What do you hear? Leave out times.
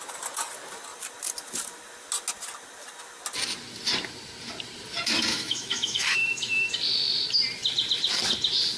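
Applewood chips poured from a plastic bag into a small metal pan, making sparse light clicks and rattles.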